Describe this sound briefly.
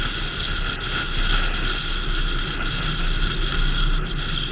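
Car driving on a road, heard from a dash-mounted camera: steady tyre and engine noise with a low hum.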